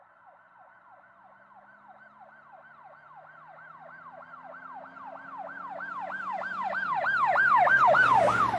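Emergency-vehicle siren in a fast yelp, about three sweeps a second, growing louder to a peak near the end and then fading as it passes, with a vehicle rumble at the loudest point.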